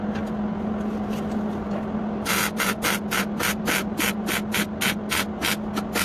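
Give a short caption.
Sheet-metal shop work on a van's rocker panel.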